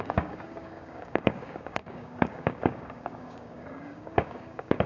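Aerial fireworks shells bursting: a dozen or so sharp bangs coming irregularly, several in quick clusters, with short gaps between.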